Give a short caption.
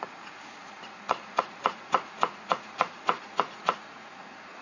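Kitchen knife chopping a thin green garnish on a white cutting board: a few light taps.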